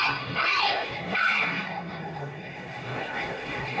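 A girl's voice through a microphone and PA speaker, three short loud high-pitched utterances in the first second and a half, then softer background chatter with a lower voice underneath.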